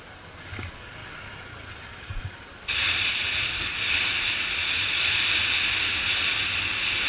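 Wind rushing over the microphone of a camera on a moving Bajaj Pulsar motorcycle, with the engine's low hum underneath and a couple of thumps. A little over two and a half seconds in, the rush suddenly becomes much louder and hissier and stays that way.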